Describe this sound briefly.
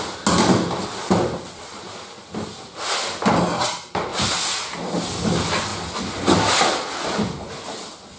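A roll of thick lining paper being unrolled, slid and handled on a pasting table, rustling and crackling in irregular bursts.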